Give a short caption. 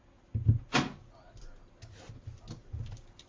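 Cardboard trading-card boxes being handled on a tabletop: irregular knocks, taps and rustles.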